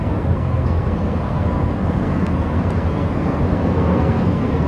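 Dodge Serra Boulevard 3700 GT's straight-six engine running at a steady idle, with no revving.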